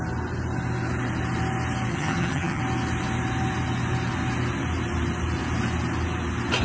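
Caterpillar excavator's diesel engine running steadily as the machine works to free itself from deep dirt, with one short knock near the end.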